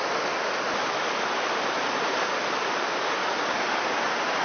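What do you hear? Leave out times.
Fast, muddy mountain river rushing over boulders.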